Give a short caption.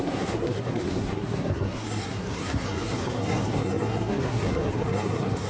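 Wind buffeting the microphone over the rush and splash of water along the hull of a sailboat under way in choppy water.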